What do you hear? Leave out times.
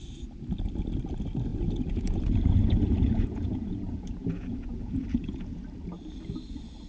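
Scuba diver breathing through a regulator underwater.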